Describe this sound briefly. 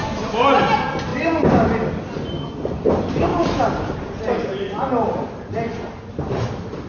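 Men's voices shouting in a large sports hall echo around a boxing bout, mixed with a few sharp thuds of punches landing on gloves and headguards.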